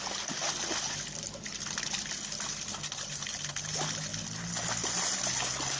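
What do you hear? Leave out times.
Small garden fountain jet falling steadily into a shallow pond while a bullmastiff wades and splashes through the water.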